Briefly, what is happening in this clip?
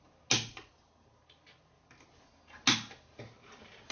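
K'nex plastic rods and connectors clicking as they are snapped together and knocked against a wooden tabletop.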